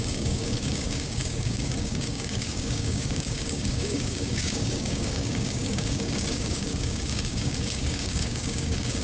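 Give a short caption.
Wood fire burning in a fireplace: a steady hiss of flames with frequent small crackles and pops from the logs.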